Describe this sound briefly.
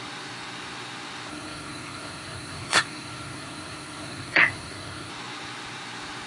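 Checker pieces being moved on a checkerboard and set onto stacks of captured pieces.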